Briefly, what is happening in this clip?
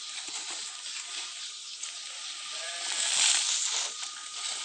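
Cut weeds and grass rustling and scraping as they are raked off bare dirt and piled into a wheelbarrow.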